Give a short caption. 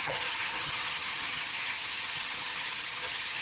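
Lot noodles and beef sizzling in a hot nonstick frying pan, a steady hiss, as a spatula turns them.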